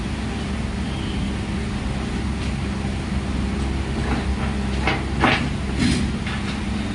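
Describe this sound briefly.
A steady low machine hum from running workbench equipment.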